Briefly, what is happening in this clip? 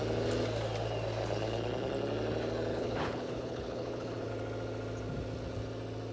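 A large hydraulic RC excavator working.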